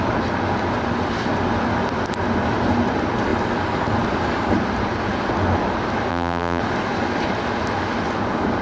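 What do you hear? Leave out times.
Steady road noise of a car driving along: tyre rumble with a low, even engine hum.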